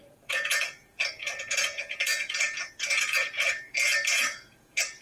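A gas lantern's brass fitting being screwed by hand onto the valve of an LPG cylinder: irregular small metallic clicks and scrapes of the threads and metal parts, in short spells with brief pauses, as the joint is tightened against gas leaks.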